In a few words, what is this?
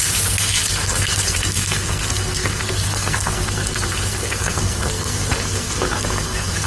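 frying food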